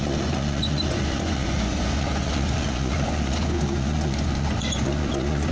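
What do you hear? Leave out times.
Sany SY55C mini excavator's Isuzu 4JG1 four-cylinder diesel running steadily.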